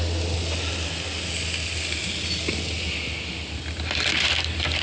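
A faint steady hiss, then from about four seconds in a run of sharp crackling and rustling as the white butcher paper under the raw hamburger patties is handled.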